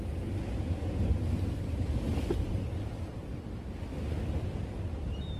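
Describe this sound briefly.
Sea waves breaking and washing against the concrete blocks of a breakwater.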